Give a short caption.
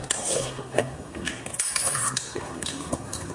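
Steel spoon clinking and scraping against a stainless steel bowl and plate while instant noodles are scooped up, in many short, irregular clicks, with close mouth sounds of eating noodles.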